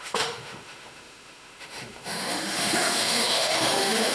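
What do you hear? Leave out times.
A router plane shaves along the shoulder of a wooden sliding lid in scraping strokes.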